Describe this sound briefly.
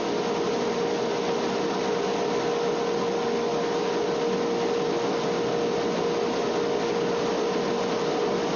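Electric motors of a router copying jig on a metal lathe running steadily while carving a wooden hammer handle, with a whine and a rushing noise.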